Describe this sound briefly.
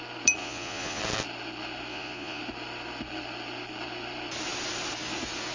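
A steady low electrical hum under hiss.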